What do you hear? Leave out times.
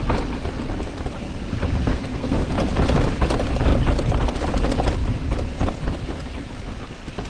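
Specialized Status mountain bike riding down a rough dirt trail: steady rumbling noise from the knobby tyres over gravel and roots, with the bike rattling and wind buffeting the camera microphone.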